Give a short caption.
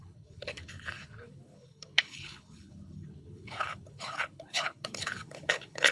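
A metal spoon scraping pounded herbal mash out of a wooden mortar onto a stainless steel tray.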